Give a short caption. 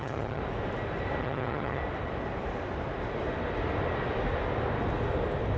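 Airbus A350-900's Rolls-Royce Trent XWB turbofans running at high power on the takeoff roll: a steady jet roar that grows gradually louder.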